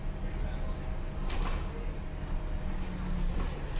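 Interior sound of an Alexander Dennis Enviro400H hybrid double-decker bus on the move: a steady low drivetrain and road rumble, with a single sharp rattle or knock about one and a half seconds in.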